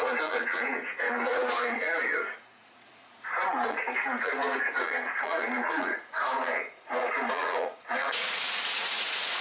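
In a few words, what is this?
rain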